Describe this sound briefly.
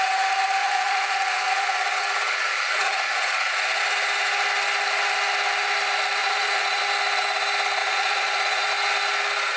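Milling machine spindle driving a disc (slitting-saw) cutter through aluminium, cutting the cooling fins of a motor radiator: a loud, steady whine over the noise of the cut.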